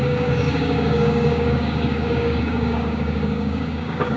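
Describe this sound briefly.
Kobelco hydraulic excavator's diesel engine running steadily under working load as it digs and swings, its note shifting a little.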